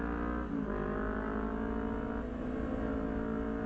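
Honda CBR250RR sport bike engine accelerating hard, its pitch climbing steadily with two short dips at upshifts, about half a second in and past halfway.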